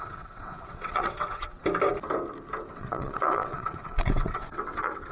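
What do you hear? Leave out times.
Shallow seawater splashing and sloshing in irregular bursts as blue crabs are handled by hand.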